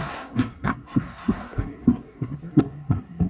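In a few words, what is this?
thumps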